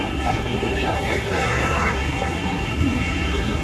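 Busy road traffic with a steady low engine rumble, and a vehicle horn honking in held tones during the first half or so.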